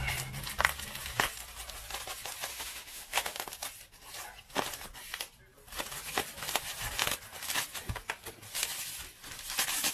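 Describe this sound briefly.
Plastic bag and bubble wrap crinkling and tearing as a hand unwraps a packaged circuit board, with irregular crackles throughout.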